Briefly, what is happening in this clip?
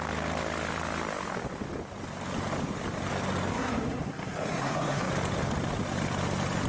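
Chevrolet car engine on a propeller test stand firing up and catching.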